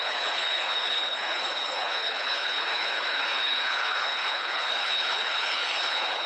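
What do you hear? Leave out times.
Jet engines of a Boeing E-767 AWACS aircraft, its two General Electric CF6 turbofans, running as it flies past, a steady jet noise with a high whine.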